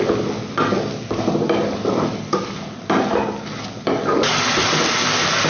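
Wooden spatula stirring diced potato and papaya frying in oil in a nonstick wok, scraping and knocking against the pan several times. About two-thirds of the way through, a steady sizzle of the frying takes over.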